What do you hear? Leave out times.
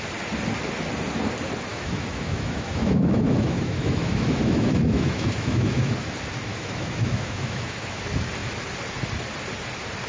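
Heavy rain pouring steadily in a thunderstorm.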